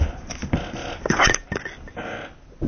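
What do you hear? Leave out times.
Trading cards being handled and slid against one another.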